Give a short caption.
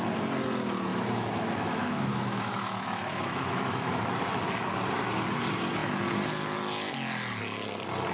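Hobby stock race cars' engines running hard around a paved oval, several cars' engine notes overlapping.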